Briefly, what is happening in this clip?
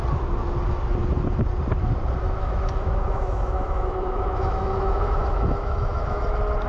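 Super73 RX electric bike under way, its drive whine rising and falling in pitch as it speeds up and slows through the curves, with wind buffeting the microphone underneath.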